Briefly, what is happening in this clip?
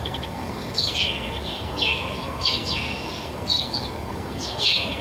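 Small songbirds chirping in short repeated phrases, some with quick rattling trills, over a steady low background noise of outdoor ambience.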